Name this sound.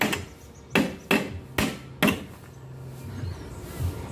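hammer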